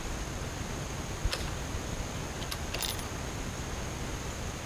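Light metallic clicks and clinks from handling the action of a Tikka T3X bolt-action rifle: a sharper click about one and a half seconds in, a quick cluster about three seconds in, and a faint one near the end.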